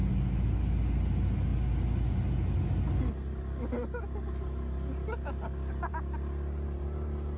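A loud, steady low rumble like a running vehicle, with a faint steady high whine over it in the first half. About three seconds in it drops to a slightly quieter rumble, and faint short chirps sound over it.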